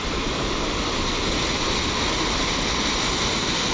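Rushing white water of a fast mountain stream, a steady noise that grows gradually louder.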